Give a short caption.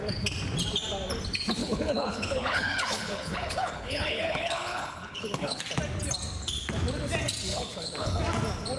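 Basketball bouncing on a wooden gym floor during play, with sharp knocks scattered throughout, and players' voices calling out in between.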